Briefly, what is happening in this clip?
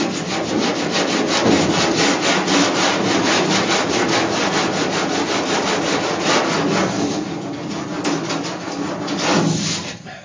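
A hand sanding block rubbing back and forth over body filler on a steel truck cab panel in quick, even strokes, block sanding to feather the filler's edges.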